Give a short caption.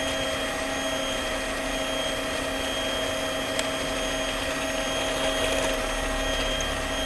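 Electric hand mixer running steadily with a motor whine as its beaters whip eggs and sugar in a glass bowl.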